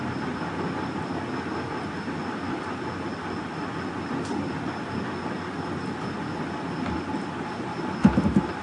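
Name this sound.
background noise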